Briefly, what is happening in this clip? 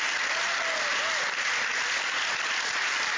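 Audience applauding steadily.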